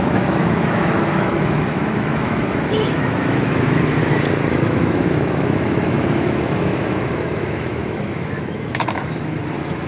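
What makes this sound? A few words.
traffic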